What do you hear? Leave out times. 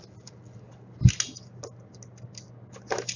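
A 2015-16 SP Game Used hockey card box and its packs being opened by hand.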